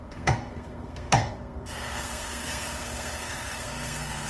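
Three sharp knocks about a second apart, then, a little over one and a half seconds in, a steady hiss as an aerosol can of electrical contact cleaner sprays into the motorcycle's side-stand pivot to flush out grit.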